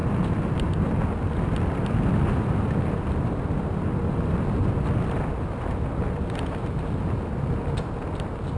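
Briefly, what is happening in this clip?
Steady low rumble of wind on the microphone and bicycle tyres rolling over a packed gravel path strewn with leaves, with a few faint ticks now and then.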